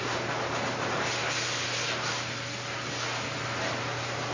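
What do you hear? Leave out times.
High-velocity pet dryer blowing a steady rush of air through its hose, with a low motor hum underneath. The hiss swells and dips as the nozzle moves over the dog's coat.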